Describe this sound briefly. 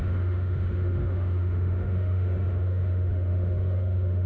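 A car's engine and road noise as it drives, a steady low drone with little change in pitch.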